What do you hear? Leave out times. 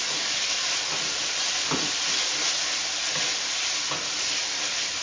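Thick-sliced bacon sizzling steadily in a stainless steel skillet as it renders its fat, with a few sharp clicks of a utensil against the pan as the strips are worked.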